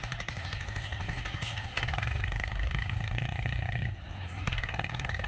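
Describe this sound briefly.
Swaraj 735 FE tractor's diesel engine running hard under load, trying to pull a loaded trailer out of soft sand.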